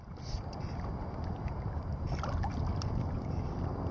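Choppy water lapping close to the microphone, with wind buffeting it in a steady low rumble and a few faint ticks.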